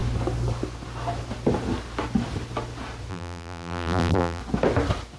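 Cardboard box being rummaged by hand: rustling and scraping of cardboard and packaging with scattered light knocks, the loudest about three and a half to four and a half seconds in, over a faint low hum.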